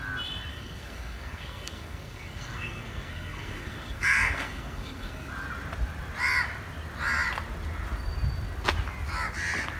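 Crows cawing: a few harsh calls a second or two apart, the loudest about three and a half seconds in, over a low steady rumble.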